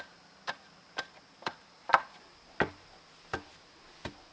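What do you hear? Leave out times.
Sharp knocks and taps of work at the base of a bamboo post, growing louder and more frequent.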